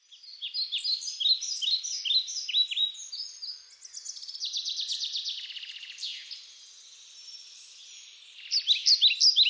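Birds chirping: rapid series of short, high, downward-sweeping chirps, a buzzier trill in the middle, and another fast run of chirps near the end.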